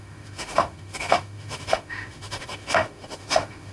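Kitchen knife chopping tomatoes on a wooden cutting board: a handful of sharp, unevenly spaced taps as the blade cuts through and strikes the board.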